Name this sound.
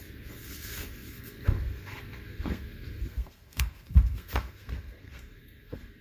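thumps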